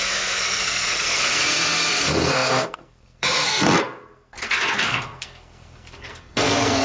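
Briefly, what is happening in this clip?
Angle grinder cutting a steel drum in repeated bursts.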